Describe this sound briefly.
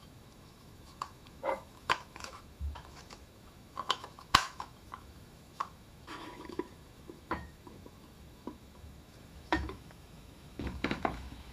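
A stainless steel Stanley Adventure Happy Hour cocktail shaker being taken apart and handled: scattered metal clinks and taps as its cap and cup are set down on a wooden slat table.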